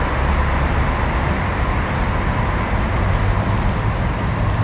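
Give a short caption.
Steady low rumble of a bus's engine and tyres, heard from inside the cabin while it drives through a road tunnel.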